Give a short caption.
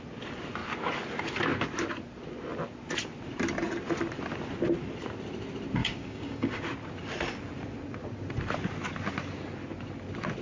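A pen and small objects handled on a desk: irregular sharp clicks and knocks.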